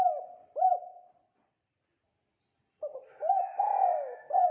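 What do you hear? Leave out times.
Spotted dove cooing.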